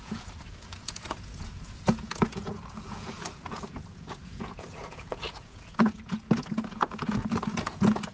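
Irregular light clicks and taps, sparse at first and coming faster and louder from about five and a half seconds in.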